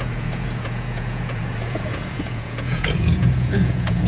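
Car engine and road noise heard from inside the cabin: a steady low hum that grows louder about three seconds in as the car pulls forward.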